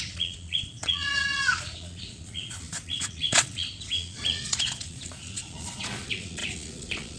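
A goat bleating once, a single call lasting about a second that starts about a second in, with short high chirps repeating in the background and a few sharp knocks.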